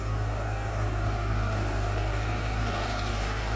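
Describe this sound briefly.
Caterpillar 320B crawler excavator's diesel engine running steadily while it digs dry soil.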